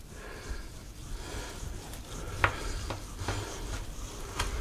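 Chef's knife slicing through a roast beef joint on a cutting board: soft cutting noise with a few light clicks of the blade and fork against the board in the second half.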